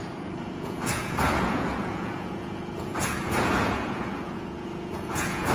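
A silo corrugated steel sheet roll forming machine running: a steady hum under a knock and a swell of rushing noise that repeat about every two seconds as the line cycles.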